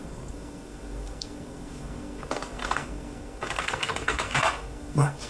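Computer keyboard keystrokes entering a password at a sudo prompt. A quiet start is followed, about halfway through, by two quick runs of key clicks.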